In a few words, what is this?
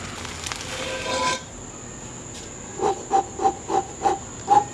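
frying pan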